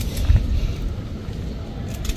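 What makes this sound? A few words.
bleat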